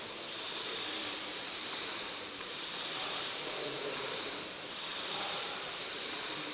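Concept2 air rowing machine's fan flywheel whooshing as it is rowed, a steady airy hiss that swells gently with each stroke.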